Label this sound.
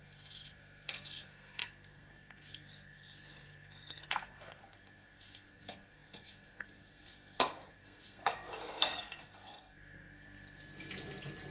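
water tap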